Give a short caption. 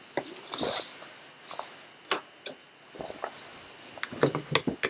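Handling noise as the camera is picked up and carried: irregular knocks, clicks and rubbing of clothing against the microphone.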